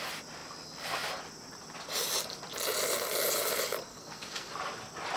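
A person slurping instant black-bean noodles in a run of noisy sucks. The longest and loudest slurp comes about two and a half seconds in and lasts about a second.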